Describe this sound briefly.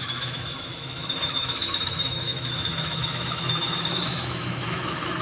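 Model train running on the layout.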